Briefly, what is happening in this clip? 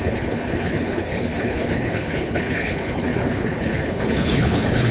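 A passenger train of LHB coaches behind an electric locomotive passing at speed.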